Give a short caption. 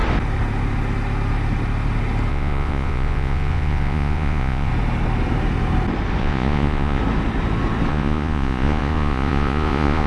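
BMW F700GS motorcycle's parallel-twin engine running steadily under way at low road speed.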